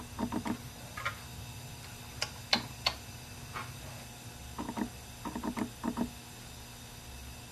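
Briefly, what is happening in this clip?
Light metal clicks and taps of steel bolts being picked up and set finger-tight into the holes of a Ford C6 transmission valve body.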